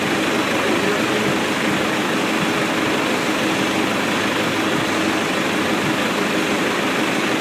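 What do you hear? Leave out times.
Farm tractor's engine idling steadily.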